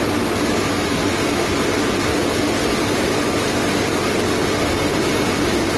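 Small electric motor running steadily with a low hum and whir, turning the spit of a whole pig roasting in a street-food cart.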